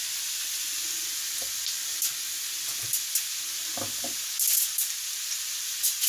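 Scattered light ticks and faint rustles of grated cheese being pinched from a bowl and sprinkled onto a stuffed red pepper over aluminium foil, with clusters of ticks in the second half, over a steady faint hiss.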